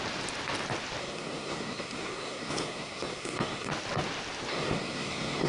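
Tweezers picking and pulling at a mock acne pad of green filler under plastic film, making sparse faint clicks and small ticks. Three sharper clicks come in quick succession a little past halfway.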